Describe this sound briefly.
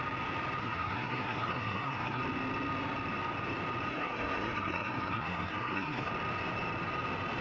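Jet aircraft engines running steadily: a loud even rushing noise with a high whine held at one pitch.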